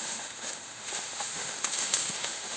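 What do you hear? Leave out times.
Fresh banana leaves rustling and crackling as they are handled and laid over a hole in the ground, with many sharp crackles.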